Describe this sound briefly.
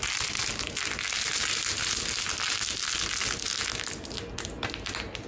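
Crinkling rustle from a feathered cat toy wand being shaken and batted about on a leather couch during play with a cat.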